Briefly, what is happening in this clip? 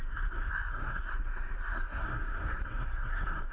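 Vaterra Twin Hammers RC rock racer's electric motor and drivetrain running steadily with a constant whine, along with rumble from the tyres on dirt, picked up by a camera mounted on the truck. The noise drops away briefly a few times.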